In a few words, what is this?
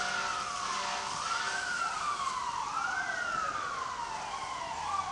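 siren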